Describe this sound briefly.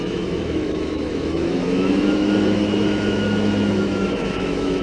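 Gas backpack leaf blower running, its engine speed repeatedly rising and falling as the throttle is worked while blowing leaves.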